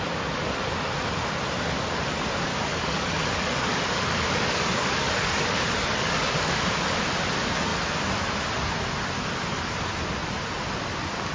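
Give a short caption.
Tiered waterfall cascades rushing: a steady, dense hiss of falling water.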